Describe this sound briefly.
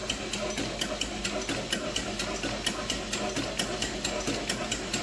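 Large old Dutch multi-cylinder diesel engine running steadily, its exposed overhead valve gear giving a rapid, even ticking clatter.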